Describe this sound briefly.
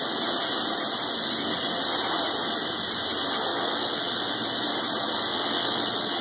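Steady machine-shop noise: an unbroken high hiss and whine with no knocks or breaks.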